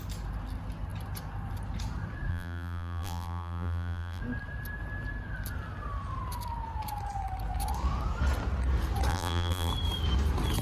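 A siren wailing, its pitch sliding slowly up and then down over several seconds, over a steady low rumble. Near the end, short high chirps come in quick succession.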